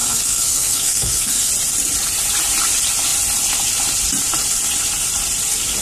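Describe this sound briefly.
Pieces of fish frying in hot oil in a steel kadai, a steady sizzle, with now and then a spatula scraping the pan as they are turned.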